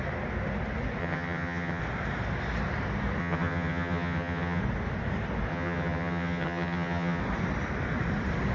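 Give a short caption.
Steady roar of distant jet airliners taxiing on the airfield, mostly low rumble with no clear engine whine.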